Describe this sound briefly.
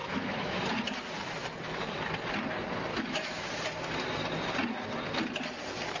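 Premade pouch packing machine running, its outfeed conveyor carrying filled pouches: a steady mechanical clatter with frequent sharp clicks and knocks all through.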